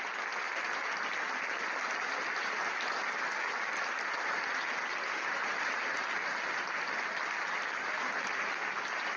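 Large audience applauding, steady dense clapping that holds at one level throughout.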